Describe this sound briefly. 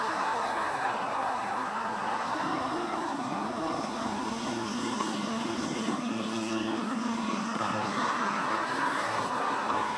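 Jet engines of a Boeing 787 airliner running at taxi power as it taxis past, a steady engine noise with a low hum.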